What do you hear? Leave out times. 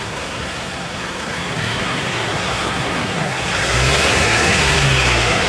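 Road traffic: engines idling.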